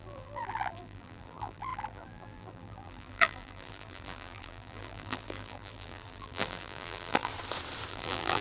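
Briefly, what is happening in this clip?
Domestic hens clucking, a scattered run of short calls.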